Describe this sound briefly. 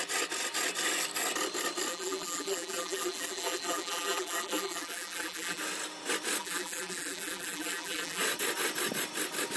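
A turning tool cutting a spinning laminated wood blank on a large wood lathe.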